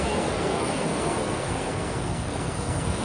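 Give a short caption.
Steady rush of river water flowing over rapids.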